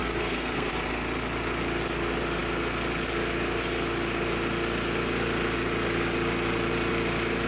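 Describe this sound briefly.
Craftsman 4-in-1 chipper/shredder yard vacuum running steadily at speed, its small gas engine humming evenly under a rush of air through the vacuum.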